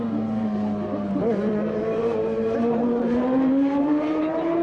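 Race car engine running hard on a hill climb, its note held low through the middle, then climbing steadily as the car accelerates again near the end.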